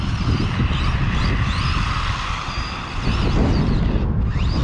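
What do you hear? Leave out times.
Wind buffeting the microphone, over the high whine of an ECX 1/18 Ruckus electric RC monster truck's motor rising and falling with the throttle as it drives on sand.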